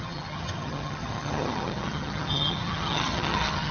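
Low, steady rumble of a car's engine and road noise heard from inside the cabin as it drives along a street.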